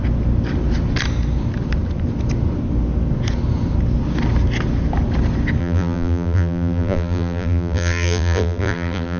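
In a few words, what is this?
zip tie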